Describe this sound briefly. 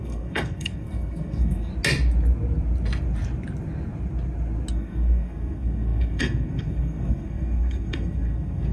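Close-up eating sounds: chewing a mouthful of biryani, with scattered sharp clicks of metal cutlery against a plate and a plastic curry container.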